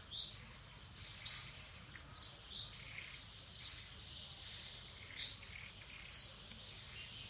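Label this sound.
bird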